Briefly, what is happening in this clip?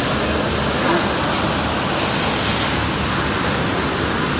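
Torrential rain falling: a steady, even hiss.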